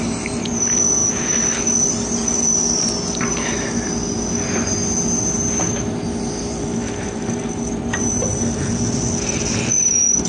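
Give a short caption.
Jensen Model 70 toy steam engine's whistle valve, left open, letting residual steam escape from the still-hot boiler as a thin, high, faint whistle.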